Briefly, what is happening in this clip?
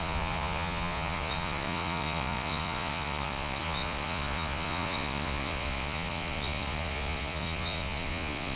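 Low engine drone, its pitch shifting a few times.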